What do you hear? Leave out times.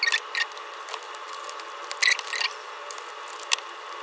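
Holographic plastic sticker sheets being handled and peeled: irregular crisp crinkles and clicks, some quick runs of several at once, over a faint steady hum.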